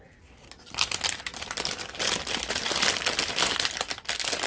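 Clear plastic wrapping crinkling as a bundle of solar string lights inside it is gathered up and moved, starting about a second in and going on steadily.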